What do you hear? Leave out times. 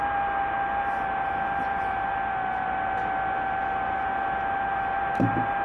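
DJI FPV drone's motors and propellers whining steadily in fast forward flight.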